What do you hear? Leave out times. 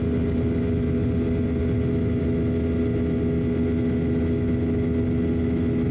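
Steady drone of a Boeing 737-900's CFM56-7B turbofan engines and the rush of air, heard inside the cabin from a window seat over the wing. Several even hum tones sit over a low roar.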